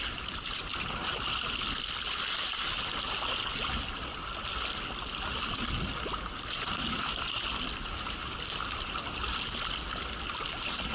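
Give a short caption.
Sea water splashing and trickling around a sea kayak being paddled through foamy surf: paddle blades dipping and dripping and water washing along the hull, over the hiss of small breaking waves.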